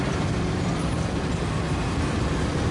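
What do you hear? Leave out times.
Motor traffic heard from a moving motorbike taxi: the steady rumble of engines and road noise, with a bus running alongside.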